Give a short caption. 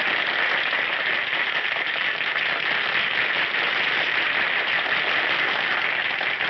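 Audience applauding, a long steady wash of clapping on a 1930s film soundtrack.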